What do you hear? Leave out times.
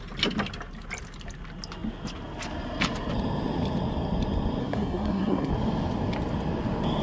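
Crawfish boiling in a pot of seasoned water on a portable gas grill: steady bubbling.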